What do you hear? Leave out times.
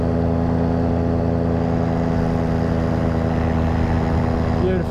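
Paramotor engine and propeller running steadily in flight, heard close up from the harness.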